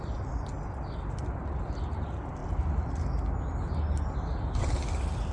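European starlings giving faint chirps and whistles while feeding, over a steady low rumble.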